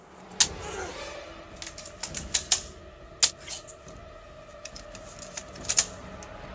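Toy rifle firing: a run of sharp, irregular cracks, several of them roughly a second apart, as the shots hit the person in the Gumby costume.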